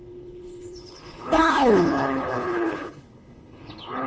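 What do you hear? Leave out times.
Cattle mooing: a series of long calls.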